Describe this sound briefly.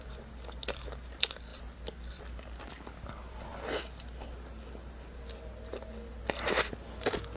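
Close-miked eating of microwave-warmed, chocolate-glazed pastries with a soft custard filling: irregular biting and chewing with many sharp mouth clicks, and a few longer, noisier bites scattered through.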